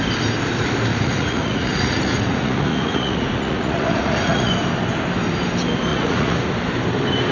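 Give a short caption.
Double-stack intermodal freight cars rolling past: a steady rumble of steel wheels on rail.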